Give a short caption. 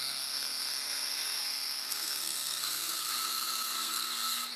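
Angle grinder with an abrasive cutting disc running hard against the steel shell of a refrigerator compressor, cutting it open.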